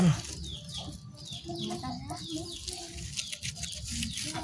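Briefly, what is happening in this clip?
Chickens clucking and small birds chirping in the background in repeated short calls.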